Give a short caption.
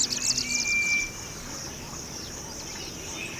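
Bush ambience of birds calling.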